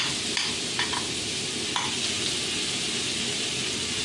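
Butter sizzling steadily as it melts in a hot metal frying pan, with a metal spoon clinking against the pan a few times in the first two seconds as it pushes the butter around.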